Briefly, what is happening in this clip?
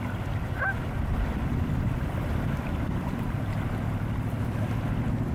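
Canada geese giving several short, spaced honks over low wind rumble on the microphone and lapping water.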